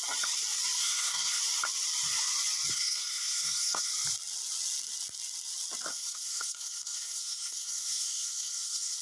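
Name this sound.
frying food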